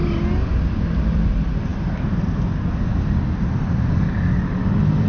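Steady low rumble of street traffic, with a vehicle engine running that grows a little stronger near the end. A short rising tone sounds at the very start.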